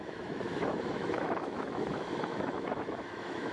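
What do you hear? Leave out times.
Komatsu PC300LC excavator's six-cylinder turbo diesel engine running steadily, with a faint tone that comes and goes over its noise.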